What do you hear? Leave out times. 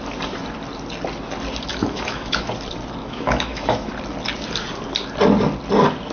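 Wet, squishy sounds of hands mixing rice with egg curry, with fingers scraping and tapping on plates and light clinks of dishes: a steady patter of many small clicks.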